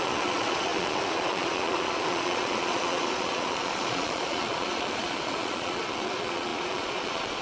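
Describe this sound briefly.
Jet engines of an Airbus A321neo running at taxi power: a steady roar and hiss.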